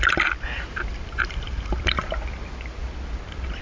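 Sea water lapping and splashing against a camera held at the surface, with a louder splash just after the start, then small drips and ticks over a low steady rumble.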